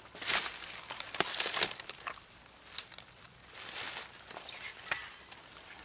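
Dry leaf litter and twigs rustling and crackling under a person moving and kneeling on the forest floor, in irregular short bursts with small snaps.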